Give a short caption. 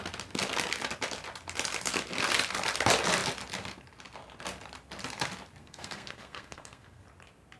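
Plastic snack bag crinkling and rustling as it is pulled open by hand.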